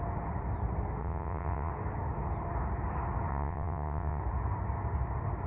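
Rural outdoor ambience: a steady low rumble with a faint hum, and a few faint, short, high chirps of small birds.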